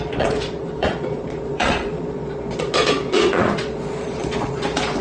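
Dishes clinking and knocking together as they are taken out of a low cupboard: a string of separate clacks, the sharpest about one and a half seconds in and several close together a second later.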